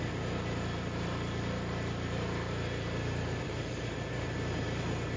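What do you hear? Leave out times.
Belt-driven electric motor spinning a stripping wheel steadily, with a thin metal head-bolt tube held against the wheel to strip off its epoxy coating. Steady hum with a thin high whine.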